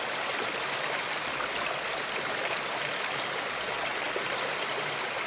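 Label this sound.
river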